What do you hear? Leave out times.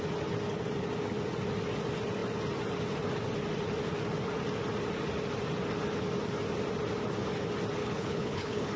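Cobblestones flowing steadily from the bottom of a stone pile into a steel-sided conveyor trough: a continuous rattle of stone over a steady machine hum.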